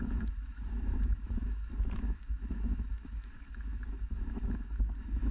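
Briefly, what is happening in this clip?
Dog sled running over snow, heard from a camera mounted on the sled: a steady rumble and hiss of the runners with wind buffeting the microphone and scattered small clicks.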